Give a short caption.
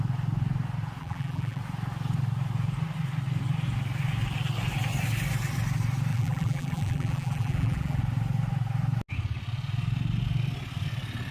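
Motorcycle engine of a Cambodian tuk-tuk (a motorbike pulling a passenger carriage) running steadily on the move.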